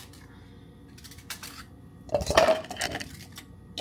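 Dishes clinking and clattering as a cup is handled. The loudest clatter comes about two and a half seconds in, and another sharp knock near the end.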